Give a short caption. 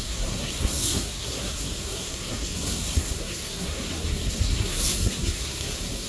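Low, uneven rumble of wind and handling noise on a phone microphone as it is carried up steel stairs.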